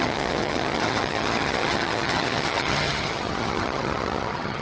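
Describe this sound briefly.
Surf washing onto a flat sandy beach.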